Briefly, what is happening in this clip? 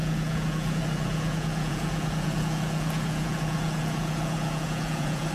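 Off-road truck engine idling steadily, a constant low hum.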